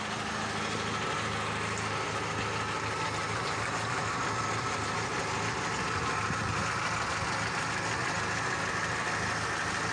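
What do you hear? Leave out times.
Opel/Vauxhall Astra 1.4 petrol four-cylinder engine idling steadily after a cold start.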